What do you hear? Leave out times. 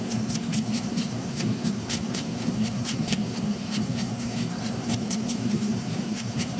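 Carving knife paring thin shavings off a basswood bird carving: faint, irregular little scraping ticks.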